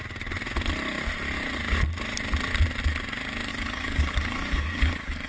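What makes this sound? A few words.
dirt bike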